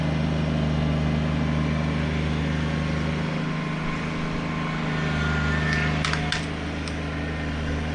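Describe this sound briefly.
Kubota BX23S compact tractor's three-cylinder diesel engine running steadily as the tractor works and drives with a grapple load of brush.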